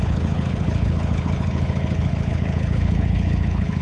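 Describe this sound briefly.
Engine of a JCB lifting machine running steadily while it carries a hoisted car engine.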